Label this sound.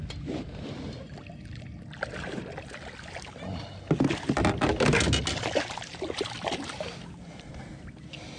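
fish splashing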